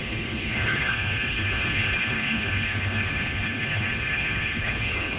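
Wahl Mini Arco cordless pet trimmer buzzing steadily as it shaves the fur around a puppy's paw pads, a little louder from about half a second in.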